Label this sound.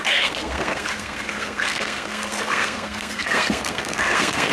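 skis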